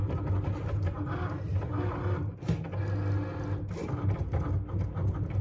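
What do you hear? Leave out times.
Cricut Maker cutting machine running a cut on a printed sheet of stickers: its motors whir as the blade carriage moves across and the mat feeds through, a steady low hum with a higher whirring that comes and goes.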